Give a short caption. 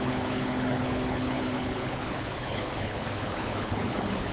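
Nissan VQ35DE 3.5-litre V6 with an aftermarket air cleaner and intake pipe, idling steadily with the bonnet open.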